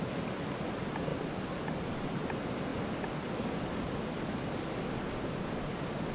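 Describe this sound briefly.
Jungle stream rushing steadily over rocks, with a few faint taps of a knife on a wooden cutting board.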